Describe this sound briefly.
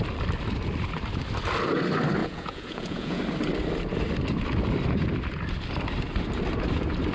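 Wind rushing over the microphone while a mountain bike rattles and knocks over a rough dirt trail on a descent, with irregular clatter throughout.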